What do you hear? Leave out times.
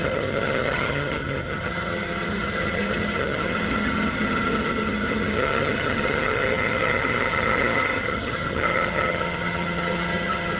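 Triumph Dolomite Sprint race car's 2-litre slant-four engine under hard acceleration, heard from inside the cabin.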